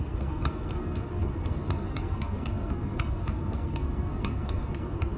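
A utensil stirring melted milk chocolate in a small glass bowl, mixing in a drop of black candy color oil: a quick, irregular run of light ticks as it knocks and scrapes against the glass.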